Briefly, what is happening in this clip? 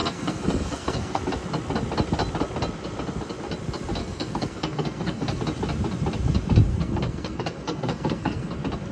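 Cat D3 crawler dozer's diesel engine running under load, with a rapid steady clatter of its steel tracks and several louder surges.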